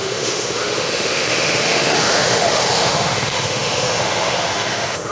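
A small engine running with a rapid low pulse. It grows louder to a peak about halfway through, then eases off.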